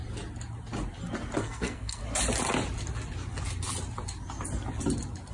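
Footsteps crunching over debris and broken plaster on the floor: irregular crackles and crunches, the loudest two to three seconds in, over a faint low hum.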